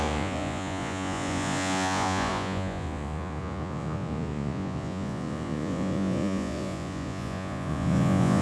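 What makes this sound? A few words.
car engine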